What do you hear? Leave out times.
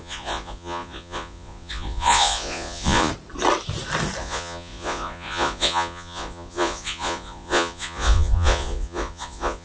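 Close-up eating sounds: crisp bites and wet chewing of raw Thai eggplant and papaya salad, many small crunches and mouth clicks.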